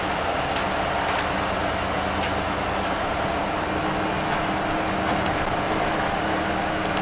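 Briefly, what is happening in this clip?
Iveco Urbanway 12M city bus heard from inside its passenger cabin while driving: a steady engine hum and road noise, with a few light clicks.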